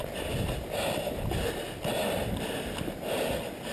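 Soft, irregular footsteps on a concrete floor with clothing and gear rustling, from a person walking.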